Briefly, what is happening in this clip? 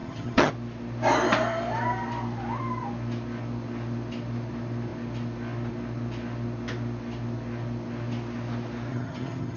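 A forceful exhalation blown hard into a handheld spirometer's mouthpiece during a pulmonary function test: a sharp click.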